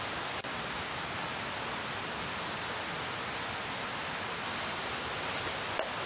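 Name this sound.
knife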